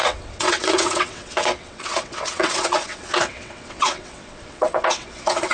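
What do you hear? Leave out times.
Cardboard shoeboxes being lifted, moved and stacked: a run of knocks, taps and scrapes.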